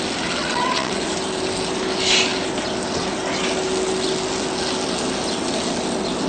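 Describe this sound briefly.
Garden hose spraying a jet of water onto the condenser coil and mesh grille of a switched-off window air conditioner, a steady hiss and splatter of water on metal, washing out the dust that clogs the coil. A faint steady hum runs underneath.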